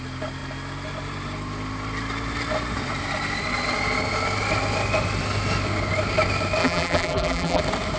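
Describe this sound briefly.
Vehicle engine heard on board while driving.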